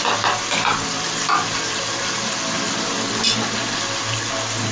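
A spoon scraping and tapping cream out of a plastic bowl into a pan, several quick clicks in the first second and a half and one more about three and a half seconds in, over the steady sizzle of chicken cooking in the pan.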